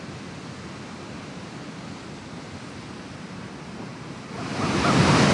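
The Krimml Waterfalls rushing. A steady, distant hiss of falling water jumps sharply, about four seconds in, to a loud, full rush of water and spray close by.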